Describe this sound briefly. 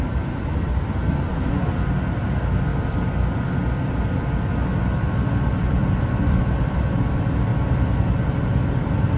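A Class 166 diesel multiple unit running along, heard from inside the carriage: the underfloor diesel engine drones steadily over the rumble of the wheels on the rails.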